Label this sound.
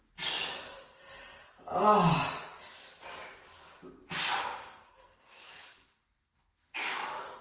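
breathing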